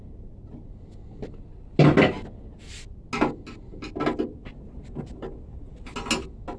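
Hard objects clattering and knocking as printer parts and tools are handled: one sharp, loud clatter about one and a half seconds in, then a few lighter knocks and clicks.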